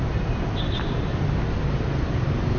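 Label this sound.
traffic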